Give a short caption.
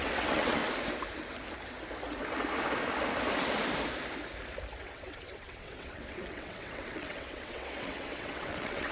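Ocean waves breaking and washing up the shore.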